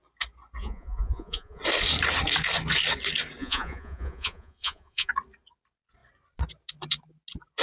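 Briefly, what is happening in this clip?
Close-miked eating sounds: chopsticks clicking and scraping on a plate as shredded chicken salad is picked up, with mouth sounds of chewing in between.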